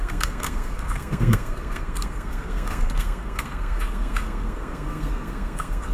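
Irregular clicks of a computer mouse and keyboard being worked, over a steady low electrical hum, with a brief low tone about one and a half seconds in.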